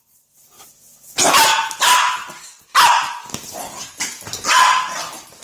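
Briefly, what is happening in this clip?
Miniature schnauzer growling and barking in excited play.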